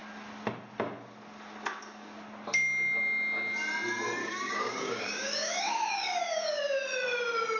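A few sharp clicks, then a steady high tone, then a siren winding up to a peak about six seconds in and falling away slowly.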